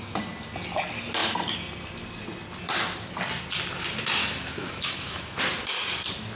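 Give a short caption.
Tableware being handled during a meal.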